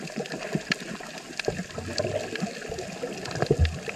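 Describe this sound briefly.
Underwater reef sound picked up through a camera housing: a steady crackle of many small sharp clicks over a watery hiss, with muffled gurgling swells now and then.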